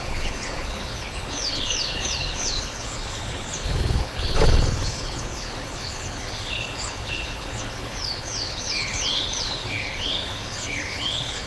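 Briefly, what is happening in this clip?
Garden birdsong: a bird repeats rapid runs of short, high, falling notes, with other scattered chirps a little lower, over a steady outdoor hiss.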